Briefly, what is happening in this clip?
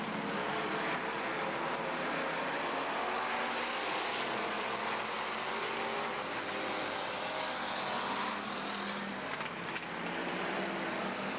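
A pack of dirt-track street stock race cars running hard, loud and continuous, with several engines overlapping and their pitches rising and falling as the cars go through the turns and down the straights.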